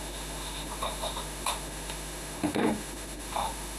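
Artificial flower stems and decorative picks being handled and shifted in a vase: a sharp click about one and a half seconds in, then a louder short knock with a rustle near three seconds in.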